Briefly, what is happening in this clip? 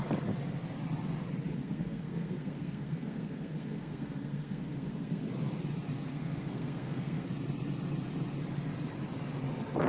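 Car engine and road noise heard inside the cabin, a steady low rumble.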